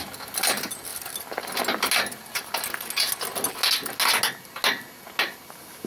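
Keys jangling and metal clicking as a lock on a corrugated sheet-metal door is worked open, in a run of short rattles and clicks.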